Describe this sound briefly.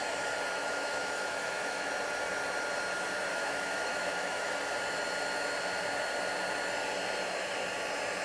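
Handheld craft heat embossing tool running steadily, a fan blowing with a high motor whine, melting white embossing powder.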